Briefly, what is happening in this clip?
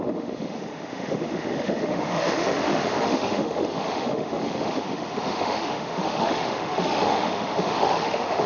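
A container freight train hauled by an EH500 electric locomotive passes at speed.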